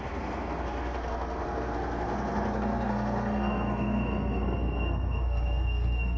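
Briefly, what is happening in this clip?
The diesel engine of an M939A2 military 6x6 truck runs steadily.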